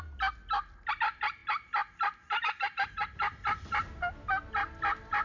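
Eastern wild turkey calling in a long, rapid series of loud, sharp notes, about four or five a second, with a short break a little past one and a half seconds in.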